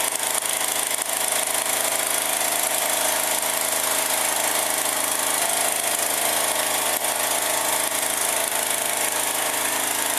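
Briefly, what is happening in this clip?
Fire truck sirens wailing, several overlapping, each rising and falling in pitch.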